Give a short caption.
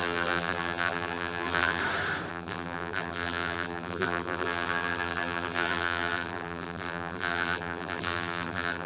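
Automatic duck-down filling machines running: a steady mechanical hum with irregular short hisses of compressed air blowing down through the filling nozzles.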